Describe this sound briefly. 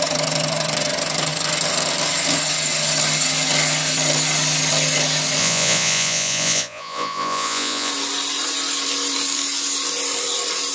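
Wood lathe running while a gouge cuts the spinning wood blank: a steady hiss of the cut over the machine's even hum.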